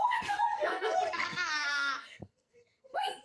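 Girls laughing loudly and excitedly, with a long high-pitched squeal about one and a half seconds in, then a brief pause before more voice near the end.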